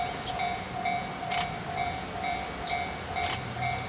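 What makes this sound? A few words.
crossing bell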